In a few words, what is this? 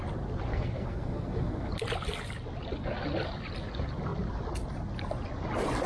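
water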